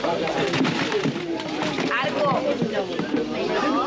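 Chatter of several people talking at once, in short overlapping snatches, with a sharp knock just under a second in.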